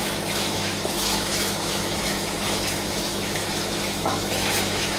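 Grated carrots frying gently in olive oil in a pan on low heat: a faint steady sizzle, with a wooden spoon stirring through them, over a low steady hum.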